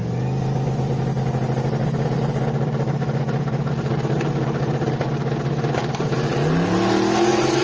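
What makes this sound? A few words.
pickup truck engine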